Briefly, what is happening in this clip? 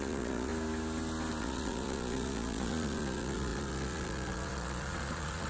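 Yamaha YFZ quad with a swapped-in Kawasaki Z650 engine held at high revs through a long burnout, spinning its rear tyres on wet asphalt. The engine note stays nearly steady, wavering and dipping slightly now and then.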